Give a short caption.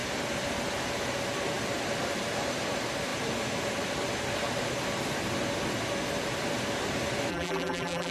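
Metro train approaching through the tunnel.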